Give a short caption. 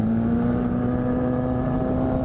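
BMW F800GS parallel-twin engine running under the rider. It holds a steady note.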